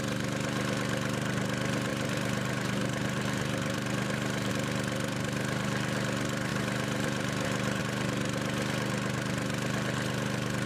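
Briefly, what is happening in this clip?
Motor of an Electrodip automated sheep dip machine running steadily at an even idle.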